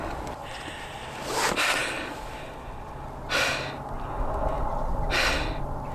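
A man breathing hard, with deep, audible breaths roughly every two seconds: winded with excitement just after shooting a deer.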